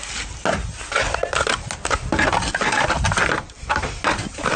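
Wooden mwiko (cooking stick) working stiff sima (ugali) in the cooking pot: irregular scrapes and knocks with several sharp clicks.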